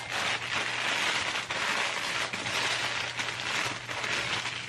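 Plastic packaging crinkling and rustling in irregular bursts as a garment is unwrapped by hand.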